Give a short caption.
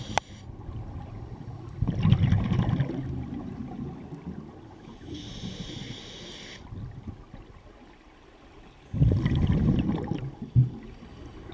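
Scuba diver breathing through a regulator underwater.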